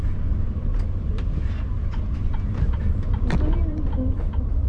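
Coach engine running with a steady low rumble, with scattered light clicks and a brief voice-like sound about three and a half seconds in.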